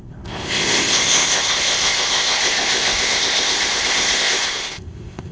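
Small bullet-style personal blender running, puréeing cherries with water and sugar. The motor starts about half a second in, holds a loud, steady whir for about four seconds and cuts off abruptly near the end.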